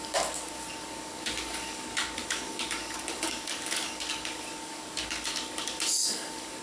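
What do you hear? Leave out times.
Computer keyboard typing: a run of quick, irregular key clicks, with a few louder clicks among them.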